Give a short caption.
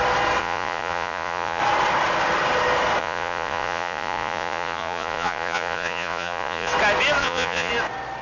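MTZ-80 tractor's four-cylinder diesel engine running steadily under load, heard from inside the cab, as it pulls a three-furrow plough through the soil. The engine note holds an even pitch throughout.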